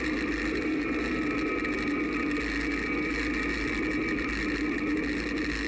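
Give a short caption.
Wind rushing over a bicycle-mounted camera on a fast road descent: a steady, loud rumble and hiss.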